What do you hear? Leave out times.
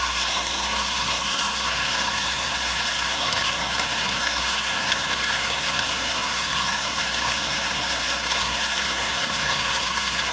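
Small single-cylinder engine fitted with a GEET fuel processor and fed on propane, running steadily at about 3,700 rpm.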